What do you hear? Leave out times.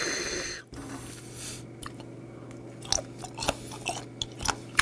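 Close-up crunchy chewing of raw sea cucumber: rapid, irregular crisp crunches and squelches from the firm, rubbery flesh.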